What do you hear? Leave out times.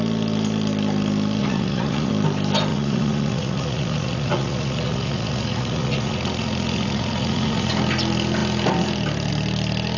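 Case 1816 skid-steer loader, powered by a Geo Metro car engine, running as it climbs a steep dirt grade.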